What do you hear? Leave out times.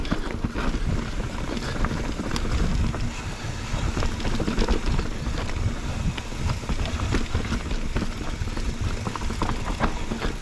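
Mountain bike riding along a rough trail: a continuous rumble of tyres over the ground, with irregular rattling and clattering of the bike.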